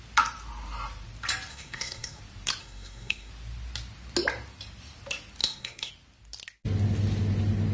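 Mashed banana juice draining through a single layer of muslin into a pot: scattered soft drips and small wet squelches. About seven seconds in, the sound changes to a steady low hum.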